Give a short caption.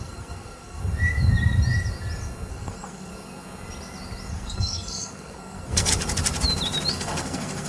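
Small birds chirping faintly over a low rumble.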